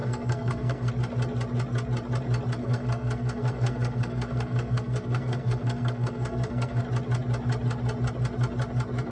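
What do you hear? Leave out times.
Electric sewing machine running at a steady speed, its needle stitching a long seam through dress fabric with a rapid, even rhythm over a steady motor hum.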